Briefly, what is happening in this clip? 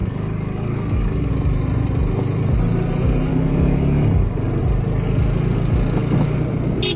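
Motorcycle engine running as the bike pulls away from a stop and rides slowly along a bumpy dirt track, with road and wind noise.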